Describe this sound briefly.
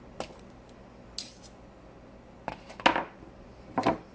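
Knife and fork scraping and tapping against a paper plate on a wooden counter while pork is cut and topped. There are a few short scrapes and clicks.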